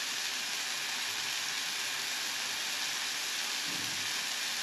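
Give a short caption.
Tomato sauce and oil sizzling steadily in a cooking pot.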